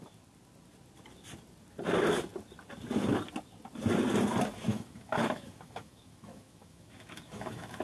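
Elgin sewing machine run in a few short bursts of under a second each, with a sharp click a little over halfway through and a weaker burst near the end.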